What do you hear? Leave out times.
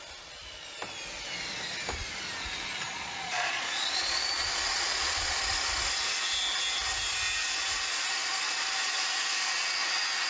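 Corded circular saw cutting across a pressure-treated 4x4 post, making kerf cuts for a half-depth notch.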